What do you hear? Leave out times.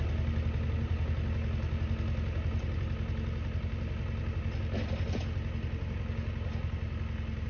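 Władimirec T-25 tractor's two-cylinder air-cooled diesel engine running steadily.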